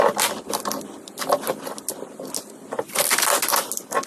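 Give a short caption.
Plastic packaging crinkling and rustling in irregular bursts, with light clicks and taps of handling, as the camera and its accessories are unwrapped.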